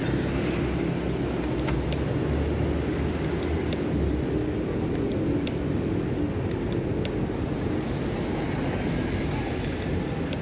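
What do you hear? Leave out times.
Road traffic heard from a moving bicycle: the steady hum of vehicle engines running close by over tyre and road noise, with scattered sharp clicks.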